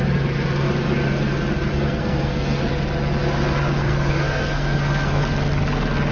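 Steady drone of a helicopter hovering overhead, a constant low hum under an even wash of noise.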